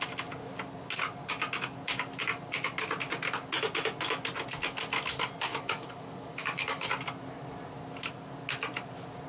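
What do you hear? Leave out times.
Keys of a MAXTILL TRON G610K mechanical keyboard being pressed.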